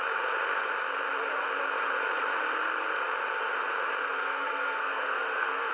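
CB radio receiver hissing static between transmissions: a steady rush of noise with faint steady whistle tones in it, a low tone joining about a second in.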